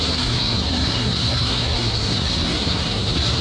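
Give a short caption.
Steady mechanical drone of dairy barn equipment: a constant low hum under an even high hiss, unchanging throughout.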